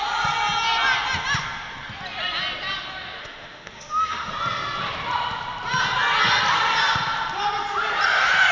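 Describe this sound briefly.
Volleyball rally in a large gym: the ball is struck several times with dull thuds while players shout calls to each other.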